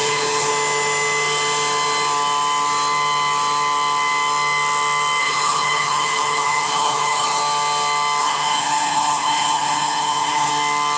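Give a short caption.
Two-stroke handheld vacuum leaf blower running at high speed with a steady engine whine.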